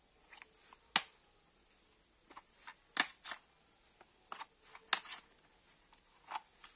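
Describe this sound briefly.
Plastic audio cassette cases clacking against each other as they are picked up and shuffled through the stacks.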